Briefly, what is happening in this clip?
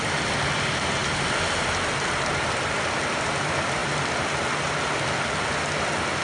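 Steady rain falling, a continuous even hiss of drops on wet pavement, grass and building, with a faint low hum underneath.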